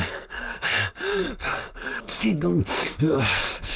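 A man's fight vocalisations: a quick series of about six short grunts and sharp, breathy exhalations, the sounds of effort, anger and pain while throwing and taking punches.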